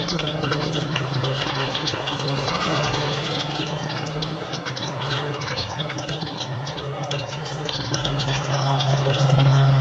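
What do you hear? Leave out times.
Oil sizzling in a wok: a dense, steady crackle over a low hum.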